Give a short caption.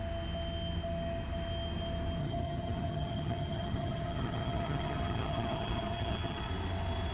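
TEP70 diesel-electric locomotive under power, a low engine rumble with a whine that climbs steadily in pitch, getting slightly louder as it comes on. A steady high tone sounds throughout.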